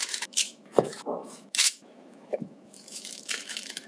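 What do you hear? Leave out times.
Clear plastic shrink-wrap being torn and crinkled off a phone box, in repeated rustling bursts with sharp crackles, along with the taps and scrapes of the box being handled.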